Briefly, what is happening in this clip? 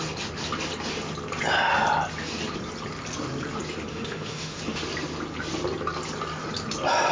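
Water running from a bathroom basin tap, with about half a dozen louder splashes and breaths as a man washes his face.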